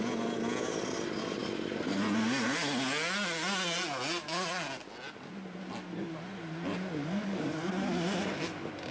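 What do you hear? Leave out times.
Motocross motorcycle engines revving up and down over and over as the bikes are ridden round a dirt track, the pitch climbing and dropping with each gear change.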